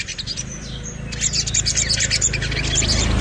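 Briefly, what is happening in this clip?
Male olive-backed sunbird singing.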